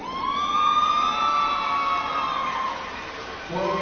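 A single siren-like wailing tone. It swoops up quickly, holds with a slight rise and fall, and dies away after about three seconds.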